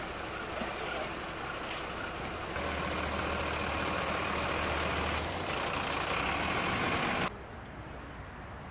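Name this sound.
fire truck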